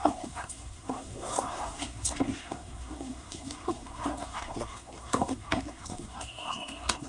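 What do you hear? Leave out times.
Spatula stirring caramelised sugar that is foaming up with freshly added baking soda in a metal saucepan: faint, irregular scrapes and clicks against the pan.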